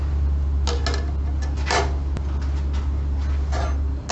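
A steel square and pencil being handled and set down on a wooden workbench: a few light clicks and knocks, the sharpest near the end, over a steady low hum.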